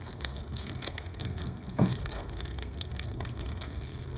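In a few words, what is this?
foil wrapper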